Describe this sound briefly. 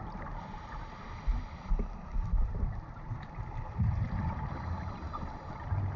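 Scuba diver breathing through a regulator underwater.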